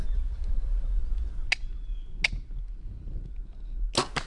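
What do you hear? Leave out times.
Compound bow shot at close range.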